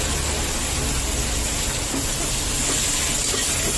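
Bitter gourd and onions sizzling steadily in oil in a steel kadai, with a few light scrapes of the spatula against the pan near the end.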